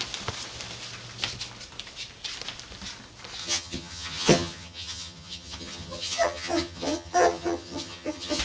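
Three-week-old Irish terrier puppies whimpering and squeaking, a run of short cries past the middle, over scratching and crinkling of newspaper as they crawl about.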